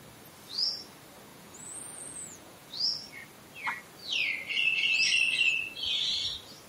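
Birds calling: short high whistled notes about once a second, some arching up and down and some falling, then a louder chattering call in the second half.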